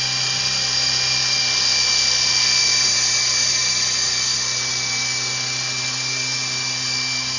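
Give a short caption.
Nano Lama miniature radio-controlled helicopter flying.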